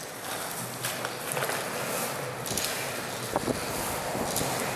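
Longboard wheels rolling steadily over smooth concrete, a continuous rushing noise that grows a little louder. A few sharp clicks break through it.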